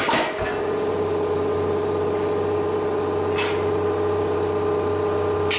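MZ75 air power hammer pounding red-hot steel at about three blows a second, stopping about half a second in. A steady machine hum follows, with two single metal clinks as tooling is set on the bottom die.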